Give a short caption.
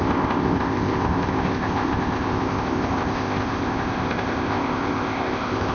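Shantui crawler bulldozer's diesel engine running loud and steady as the dozer pushes rock and soil with its blade.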